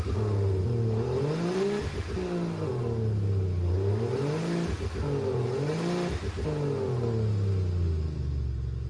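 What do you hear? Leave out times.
Porsche 981 Boxster flat-six exhaust sound played by a JSR XHAUST active exhaust sound system fitted to a Range Rover. It revs up and down again and again.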